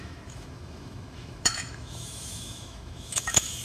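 A sparse few metallic clicks from handling a steel tube and a gas torch, then a brief thin hiss of gas from the hand-held torch about two seconds in, and a quick run of sharp clicks near the end as the torch is lit.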